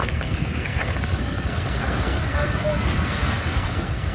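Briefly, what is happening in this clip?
Steady low rumble of wind on the microphone over small waves lapping on a rocky shore.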